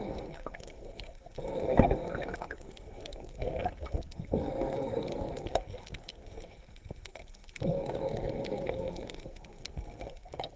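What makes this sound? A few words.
water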